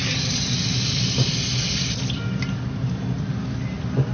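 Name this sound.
water tap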